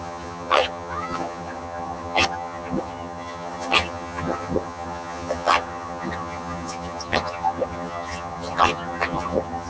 Presteskjær, 1394 Nesbru, Norway, soundscape
13 August, ~13:00